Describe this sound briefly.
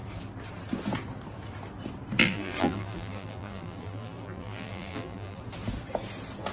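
A wet wipe rubbing and scuffing over a pebble-leather handbag.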